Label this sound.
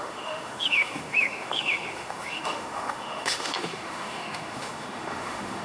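bird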